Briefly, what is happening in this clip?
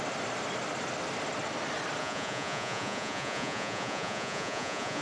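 Steady engine, propeller and wind noise inside the cabin of a Piper Cherokee light aircraft on final approach to land.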